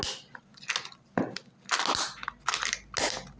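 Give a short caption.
Foil and plastic wrapping of a Kinder Joy-style candy egg being crinkled and peeled off by hand: bursts of sharp crackles.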